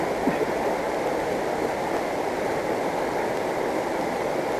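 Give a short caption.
Mountain river running over rocks: a steady, even rush of water.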